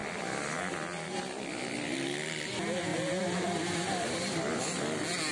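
Engines of several small dirt bikes running on a dirt track, overlapping and rising and falling in pitch as the riders open and close the throttle.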